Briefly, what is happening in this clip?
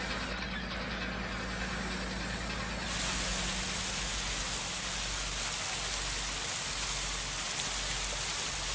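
Water and herring gushing from a ribbed fish-pump hose onto a fishing boat's deck: a steady, rain-like splashing hiss over the low drone of the boat's machinery.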